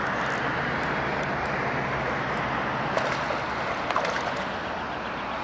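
A hooked largemouth bass splashing briefly at the water's surface about three seconds in, over a steady rushing background noise.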